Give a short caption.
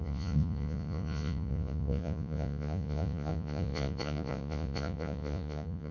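Wire balloon whisk beating thick chocolate cake batter by hand in a glass bowl: a rapid, uneven run of clicks and scrapes as the tines hit the bowl, under a low steady hum.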